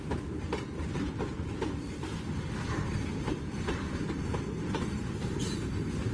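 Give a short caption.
Loaded mineral hopper wagons of a long freight train rolling past close by: a steady, loud rumble of steel wheels on the rails.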